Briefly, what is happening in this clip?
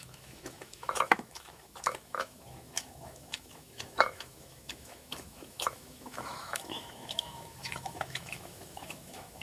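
Close-up chewing and eating of catfish by hand, with many irregular sharp clicks throughout.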